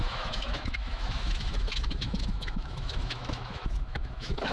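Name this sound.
tools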